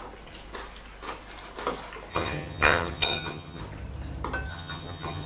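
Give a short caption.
Chopsticks clinking and scraping against a porcelain bowl as spicy noodles are mixed and lifted: a run of irregular light clinks, some with a short ringing tone.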